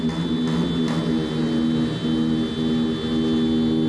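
Motorcycle engines running steadily at a constant speed.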